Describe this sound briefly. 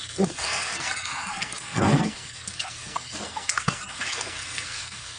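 Water splashing and sloshing in a large plastic tub as a baby elephant plays in it with its trunk and feet.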